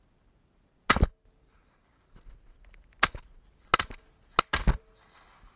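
Shotgun fire at a flushed pheasant: five sharp reports over about four seconds, the first alone and the last four close together.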